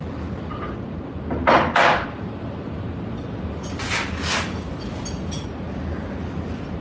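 Two sharp knocks close together about one and a half seconds in, then a softer pair of clunks and a few light clicks, as parts are handled and set down on a router table and its fence.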